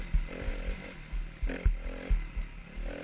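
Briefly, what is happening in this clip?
Off-road motorcycle engine revving hard at speed, its pitch climbing through each gear and dropping at every shift, several times over. Wind buffets the helmet microphone, with low thumps underneath.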